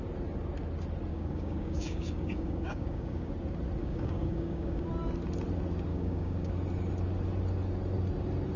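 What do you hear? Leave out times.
Engine and road noise of a moving vehicle heard from inside its cab.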